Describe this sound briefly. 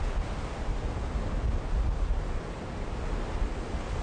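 Barents Sea surf breaking and washing over rocks and a pebble shore, a continuous surging wash of foam. Wind buffets the microphone with a heavy low rumble.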